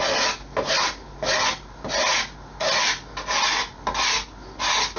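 Card scraper drawn in short repeated strokes along the wooden body of a 1908 Stanley Sweetheart No. 5 level, about two scrapes a second, taking back the dirty surface.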